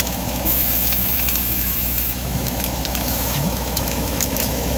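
Fried rice sizzling as it cooks, with scattered small crackles over a steady hiss.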